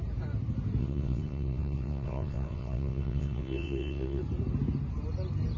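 Steady low rumble of outdoor background noise with faint indistinct voices, and a brief high-pitched chirp about three and a half seconds in.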